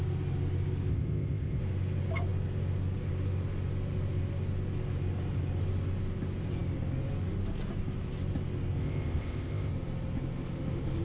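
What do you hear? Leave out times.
John Deere 7R 210 tractor engine running steadily under load, heard from inside the cab.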